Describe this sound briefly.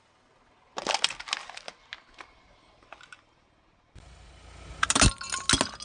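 A car tyre rolling slowly over objects and crushing them, in several short bursts: crunching, cracking and crackling over the low rumble of the tyre on asphalt.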